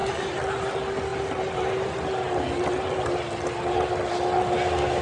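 A scooter's motor running with a steady whine that sinks very slightly in pitch, over a low rumbling noise of riding.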